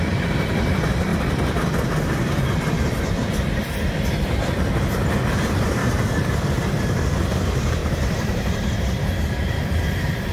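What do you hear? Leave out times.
Freight train cars rolling past, a loud, steady rumble of steel wheels on rail.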